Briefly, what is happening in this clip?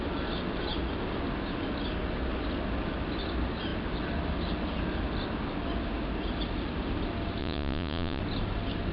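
Many short, high chirps from small birds, scattered irregularly over a steady low background rumble.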